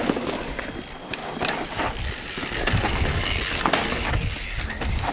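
Downhill mountain bikes passing close on a dry, dusty dirt track: knobby tyres scrubbing and sliding through loose dirt, with scattered clicks and rattles from the bikes.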